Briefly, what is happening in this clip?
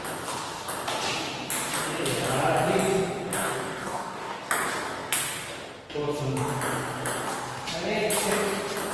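Table tennis ball clicking off the bats and the table in rallies, with people talking over it.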